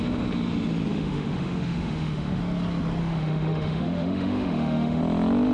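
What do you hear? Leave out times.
Yamaha YZ250 two-stroke dirt bike engine, heard from the rider's seat.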